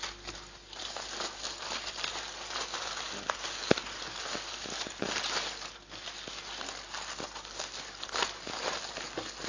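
Aluminium foil being unwrapped and crumpled by hand: a continuous, irregular crinkling with a few sharper crackles.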